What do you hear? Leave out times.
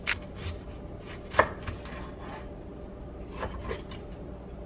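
Kitchen knife chopping on a cutting board while cutting an onion.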